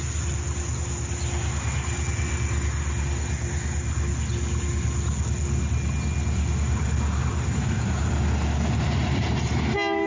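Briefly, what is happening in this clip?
Diesel freight locomotives rumbling steadily past at close range.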